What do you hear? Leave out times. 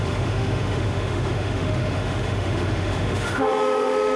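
EMD WDG4D diesel-electric locomotive heard from inside its cab, its 16-cylinder two-stroke engine running steadily under a whine that falls slowly in pitch as the train slows on dynamic braking.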